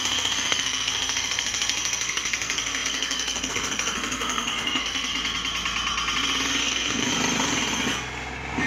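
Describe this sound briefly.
Truck-mounted DTH water well drilling rig running under test: steady, loud machinery noise from its engine and ELGi air compressor.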